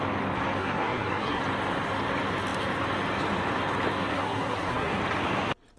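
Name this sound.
machine hum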